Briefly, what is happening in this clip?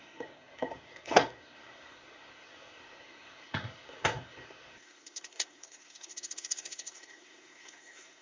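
Steel tiller parts being fitted by hand: tines, bolts and the painted gearbox housing clinking and knocking against each other in scattered single strikes.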